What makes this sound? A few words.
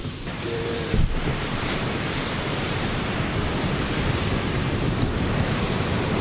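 rushing noise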